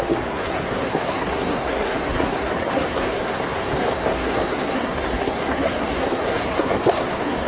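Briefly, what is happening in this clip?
Brook babbling steadily, an even rush of running water with a few brief louder splashes.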